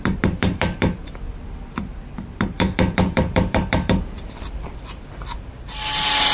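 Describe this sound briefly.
Hand carving tool cutting into a wooden handle blank.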